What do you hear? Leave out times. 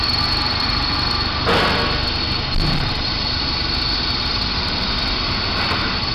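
Two Hypertherm HPR260XD plasma torches cutting steel plate: a loud, steady high-pitched whine over a dense hiss.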